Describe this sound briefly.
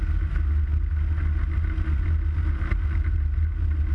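Piston engine and propeller of a high-wing Cessna single-engine plane running steadily at low power while taxiing, heard from outside the cabin under the wing.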